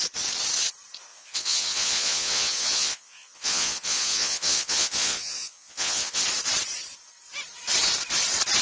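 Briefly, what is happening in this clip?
Woodturning gouge cutting a spinning persimmon blank on a lathe.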